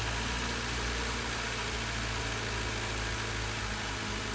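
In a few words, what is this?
car engine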